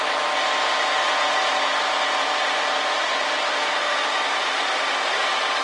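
MAN Roland Cromoman 70 web offset printing press running at speed, a steady mechanical whir and hiss of rollers and the paper web with faint steady whining tones in it.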